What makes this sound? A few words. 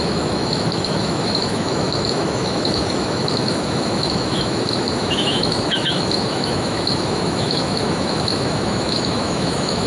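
insect chorus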